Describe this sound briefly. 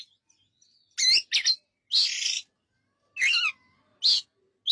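Oriental magpie-robin (kacer) singing loudly in bursts of short, varied phrases: clear whistled slurs mixed with harsh, scratchy notes, with brief pauses between.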